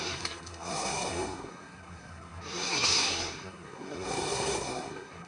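A person breathing softly close to the microphone, about two slow breaths in and out.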